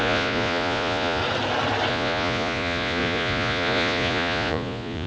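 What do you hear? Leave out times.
Aloo baingan curry sizzling steadily in a nonstick kadai on the gas flame.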